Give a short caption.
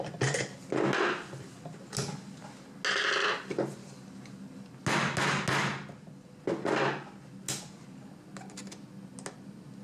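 Rubber hammer striking a narrow slotted screwdriver set on a euro cylinder's factory-crimped circlip, to cut a slot in the clip. Sharp knocks come in quick runs of two to five blows.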